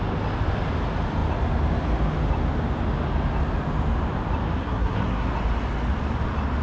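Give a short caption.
Road traffic at a busy city intersection.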